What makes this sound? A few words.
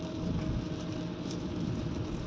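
car interior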